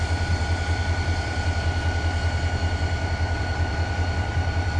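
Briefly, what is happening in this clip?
Diesel freight locomotives running with a steady low engine rumble.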